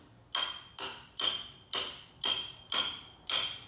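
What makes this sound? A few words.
wrench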